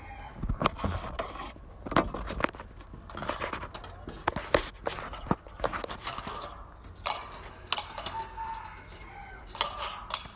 Sound effects > Objects / House appliances
Dây Chì Gõ Ống Thép Hình Chữ Nhật Dài 2 - Wire Hit Steel Pipe
Wire hit long metal pipe. Use iPhone 7 Plus smart phone 2025.12.30 17:03